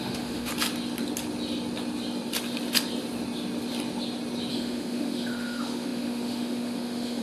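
A steady low hum, with a few sharp clicks scattered through and a faint short falling mew from a Ragdoll kitten about five seconds in.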